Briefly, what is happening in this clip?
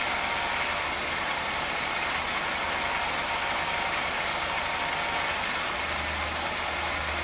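Mercedes-Benz 560 SEC's V8 engine idling steadily with the hood open, running for a vacuum test.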